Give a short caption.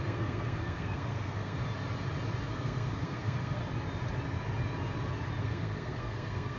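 Steady rush of airflow in the cockpit of a PIK-20E glider in flight, with faint steady high tones above it.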